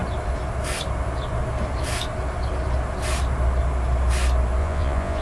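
Aerosol can of embroidery-machine lubricant giving five short hissing sprays, about one a second, one shot onto each needle-bar spring, over a steady low hum.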